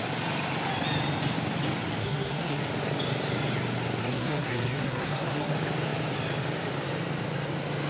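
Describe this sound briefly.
A steady low hum over constant background noise.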